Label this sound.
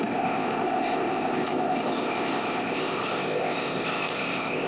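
excavator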